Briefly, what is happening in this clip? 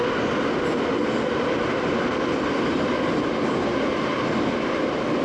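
A 1974 Ezh3 metro train running at speed in the tunnel.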